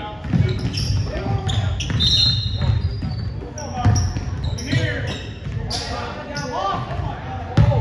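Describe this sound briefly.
Basketball bouncing on a gym's hardwood floor during play, repeated knocks echoing in a large hall, under indistinct voices of players and spectators.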